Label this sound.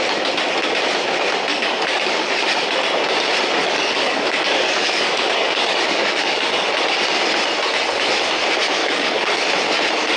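freight train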